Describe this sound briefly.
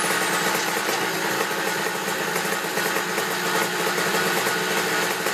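Sprocatti rotary-valve two-stroke engine of a Vespa/Piaggio scooter running on the stand, its revs wavering up and down on a newly fitted Dell'Orto 30 VHSH carburettor that has not yet been tuned.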